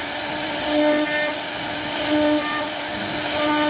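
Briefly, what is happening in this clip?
CNC router carving wood.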